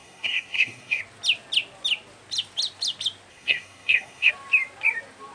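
Greater green leafbird (cucak hijau) singing a quick run of about fifteen short, sharp chirps, many sliding down in pitch. The run starts under half a second in and stops shortly before the end.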